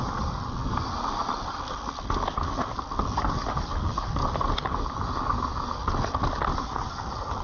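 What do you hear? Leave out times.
Kona Process 134 mountain bike descending a dirt singletrack: a steady rush of air and tyre noise, dull and muffled, broken by many small knocks and rattles as the bike runs over roots and bumps.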